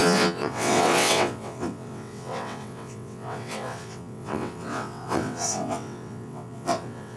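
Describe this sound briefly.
Sheet-steel cover of a rack-mount modulator chassis being worked loose by hand: metal sliding and scraping on metal, with scattered clicks and knocks.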